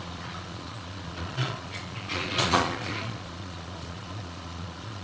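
A steady low hum, with a few light knocks about one and a half seconds in and a short clatter around two and a half seconds in, like a household object being knocked or set down.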